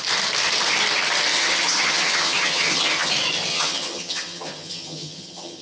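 Audience applauding: a dense patter of clapping that starts at once, holds for about four seconds, then dies away.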